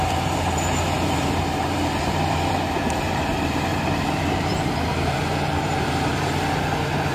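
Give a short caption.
Shantui crawler bulldozer's diesel engine running steadily under load as the blade pushes wet mud.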